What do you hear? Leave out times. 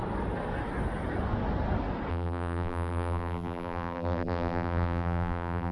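Street traffic noise: road vehicles, buses among them, running past in a steady wash of sound.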